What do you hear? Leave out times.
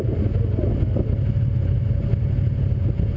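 Side-by-side UTV's 1000 cc V-twin engine idling steadily, a constant low rumble with no revving.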